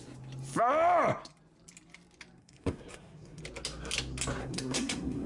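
A short groan about half a second in, then a run of small, sharp clicks and snaps as the plastic and die-cast parts of a Transformers Masterpiece MPM-06 Ironhide figure are pushed and shifted into place. The parts will not seat.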